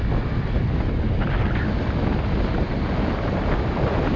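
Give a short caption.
Heavy wind buffeting on the microphone over a Honda CRF250 Rally's single-cylinder engine running steadily while riding on a dirt track.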